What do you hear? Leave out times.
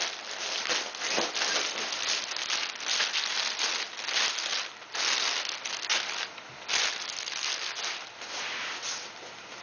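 Plastic packaging crinkling and rustling as it is handled without pause: a polyethylene mailer bag and a clear plastic bag around a jacket are opened and pulled about, with many sharp crackles.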